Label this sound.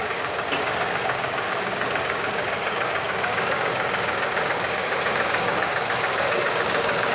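tractor engine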